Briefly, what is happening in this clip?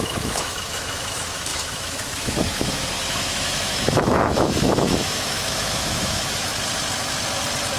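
Hyundai Terracan SUV's engine running at low revs as the vehicle crawls down a steep sandy slope.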